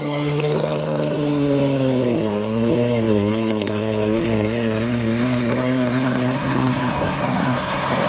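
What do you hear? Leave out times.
Pro stock semi truck's turbocharged diesel engine working hard under full load while pulling a sled.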